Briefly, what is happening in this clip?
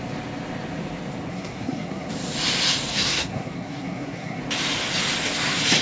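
Gravity-feed airbrush spraying metallic paint in short bursts of hiss.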